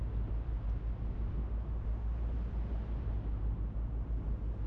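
Steady low rumble of a boat under way, with wind noise on the microphone.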